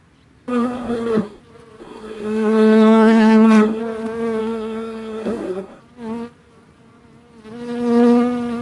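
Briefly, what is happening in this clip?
Black honey bee buzzing in flight close to the microphone, in several bouts that start and stop.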